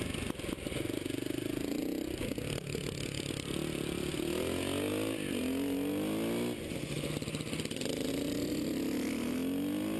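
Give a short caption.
Motorcycle engine heard from on board, running hard round a tight track: the revs climb in repeated rising sweeps and fall back between them, over a constant rush of noise.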